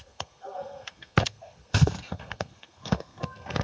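Handling noise from an iPad being held and moved: a string of irregular taps, clicks and knocks, the loudest two thumps about a second and a half and two seconds in, with brief high squeaks near the end.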